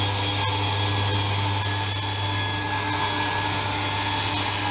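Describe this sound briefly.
Powermatic table saw running and ripping through a rough wooden slab.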